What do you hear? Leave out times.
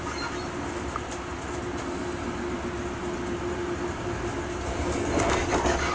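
Train running along the rails: a steady low rumble with a constant hum and the clatter of wheels over the track.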